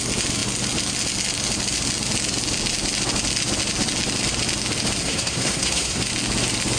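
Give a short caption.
Electric arc welding.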